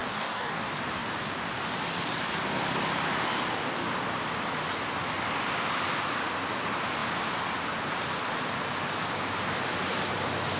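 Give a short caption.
Steady road traffic noise, swelling a few times.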